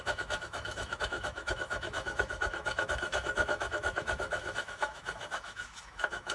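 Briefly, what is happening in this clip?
Block of cheese being grated on a Fackelmann stainless-steel box grater: a continuous run of rapid rasping strokes.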